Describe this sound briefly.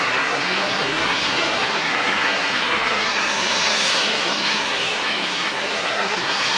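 Jet aircraft engines running on an airport apron.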